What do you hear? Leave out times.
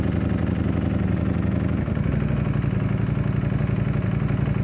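Ducati Streetfighter V4S's V4 engine idling steadily in neutral.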